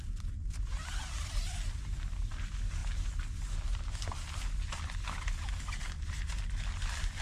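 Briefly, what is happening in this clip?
Tent fabric rustling and crinkling as it is handled, over a steady low rumble.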